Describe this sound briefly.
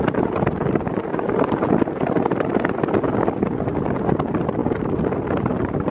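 Philco Turbo PVT400 electric fan running at its highest speed: a steady, loud rush of air from the spinning blades, blowing onto the microphone.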